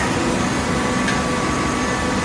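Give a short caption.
Steady mechanical hum of a horizontal hydraulic baling press running, a few faint steady tones over an even hiss.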